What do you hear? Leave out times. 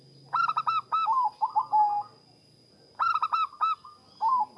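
Zebra dove (perkutut) cooing.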